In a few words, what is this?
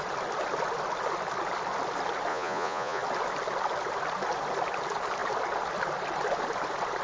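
river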